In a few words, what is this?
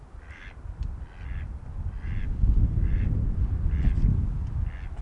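duck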